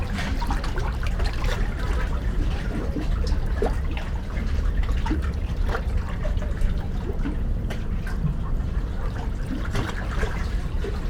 Rijeka, Croatia, Kantrida - Binaural Sea Under Rocks
EM172 -> PCM-D50
17 September 2012, 18:36